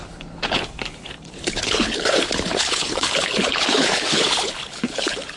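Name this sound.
fish splashing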